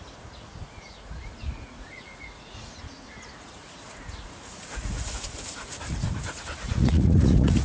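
A puppy and a Belgian Shepherd playing close to the microphone: panting and scuffling that builds through the second half and is loudest near the end. Faint bird chirps can be heard in the quieter first half.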